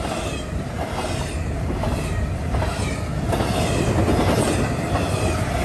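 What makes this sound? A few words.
freight train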